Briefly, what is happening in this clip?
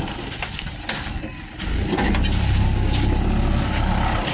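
Steel shovel blade digging and scraping into gravelly sand beside a trailer wheel sunk in sand, many sharp scrapes and clicks, over the low steady running of a tractor's diesel engine.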